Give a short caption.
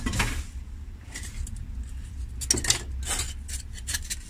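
Handling noise from polystyrene foam tractor parts being picked up and moved about on a wooden workbench.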